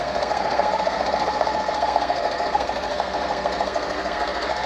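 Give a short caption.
Pfaff 230 sewing machine running steadily, stitching a close zigzag at a short stitch length, with a rapid, even clatter of needle strokes.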